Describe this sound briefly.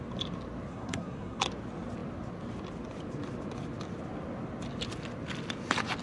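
Gloved hands handling a small glass jar and its lid: scattered sharp clicks and scrapes.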